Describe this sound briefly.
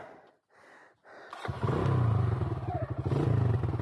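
A few short breaths.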